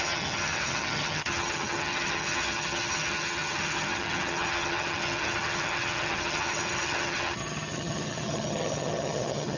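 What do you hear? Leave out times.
Twin General Electric TF34 turbofan engines of an A-10C Thunderbolt II running, a steady jet whine over a rush of air.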